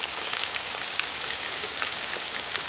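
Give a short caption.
Steady rain falling, an even hiss dotted with the ticks of individual drops.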